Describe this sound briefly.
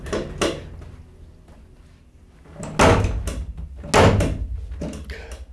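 A man reacting excitedly, close to his microphone.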